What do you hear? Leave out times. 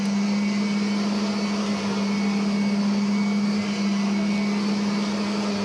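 Upright vacuum cleaner running steadily while pushed back and forth over carpet: a strong, even motor hum under a constant hiss of rushing air.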